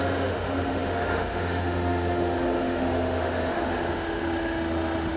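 Steady engine drone with a low hum underneath, holding a nearly constant pitch that shifts slightly about one and a half seconds in.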